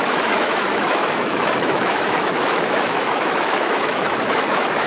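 Steady rushing wind and road noise of a vehicle driving along a highway, with no engine note standing out.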